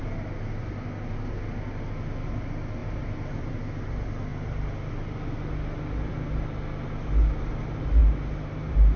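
Steady low mechanical hum with a hiss over it, and several low thuds in the second half.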